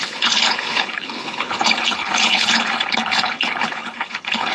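Oil mixed with rust penetrant draining from a tractor's sump drain hole and splashing into a container below, a continuous pour with uneven splashes. It is oil rather than water coming out.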